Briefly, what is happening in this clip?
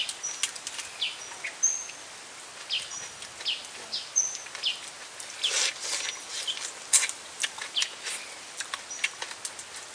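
Cooked prawns being broken apart and their shells peeled by hand.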